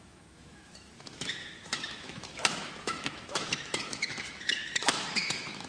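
Badminton rackets striking a shuttlecock in a fast doubles rally, starting about a second in, with sharp cracks in quick succession mixed with the short squeaks of court shoes.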